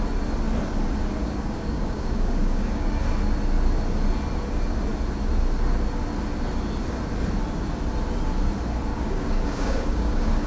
Muhlenberg College Hillel, West Chew Street, Allentown, PA, USA - Dining Hall Closing
The sound of the dining hall being cleaned caught my attention while walking by minutes after its closing. There is a lot of metalic clanking and the sound of the vacuum is a constant, almost soothing sound.